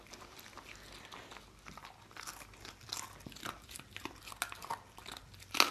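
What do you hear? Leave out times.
Dog chewing a dried kangaroo rib: irregular sharp crunches and bites of dry bone and meat, coming in scattered clusters with brief pauses between them.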